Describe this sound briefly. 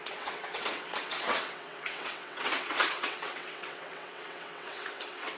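Irregular clicks, knocks and rustles of handling.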